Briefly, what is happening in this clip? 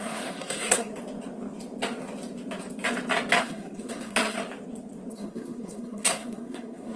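Takeout food packaging for a gimbap meal being opened and handled at a table: scattered sharp clicks and crackles.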